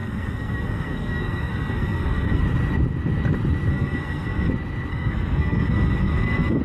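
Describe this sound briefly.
Boeing 737-700 jet engines (CFM56-7B turbofans) at takeoff: a high engine whine rising slightly over a low rumble.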